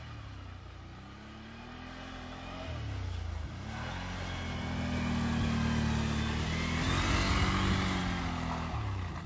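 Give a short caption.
CFMOTO ATV fitted with Camso track systems, its engine revving up and down in repeated surges as it climbs and turns through snow.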